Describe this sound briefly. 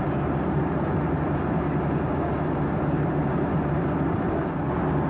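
Steady in-flight cabin noise of a Boeing 737-800: a constant engine and airflow rush heard from a seat inside the cabin, low and even with no changes.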